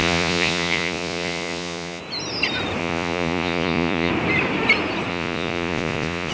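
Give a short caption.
Small waves breaking and washing up on a sandy beach.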